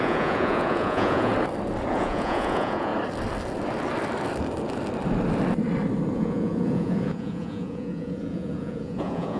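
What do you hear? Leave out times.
Handheld butane blowtorch flame hissing steadily.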